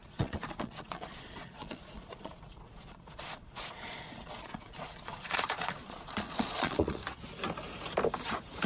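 Foam packing blocks being pulled out of a cardboard box, foam scraping against foam and cardboard, with a few sharp clicks and knocks, the loudest about five and a half to six and a half seconds in.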